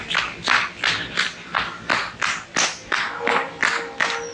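Footsteps of a person running at a steady pace, sharp even footfalls about three times a second.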